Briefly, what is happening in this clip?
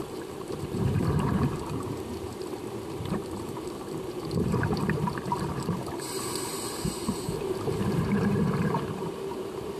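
Scuba diver breathing through a regulator underwater.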